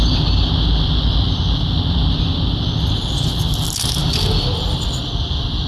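Steady high insect chirring, with a low rumble slowly fading beneath it. A single sharp click about four seconds in, as the small copper bead is prised off the broken crucible shard.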